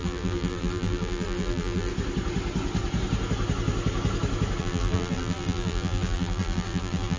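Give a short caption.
Honda Dio scooter's single-cylinder four-stroke engine idling steadily.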